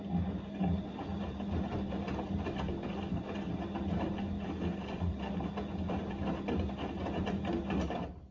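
Siemens Extraklasse XL110A front-loading washing machine tumbling its drum in the main wash of the easy-care 40° cycle: a steady motor hum with wet laundry and water sloshing in the turning drum. The tumble stops about seven and a half seconds in.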